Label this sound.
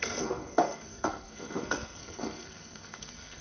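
spatula and pan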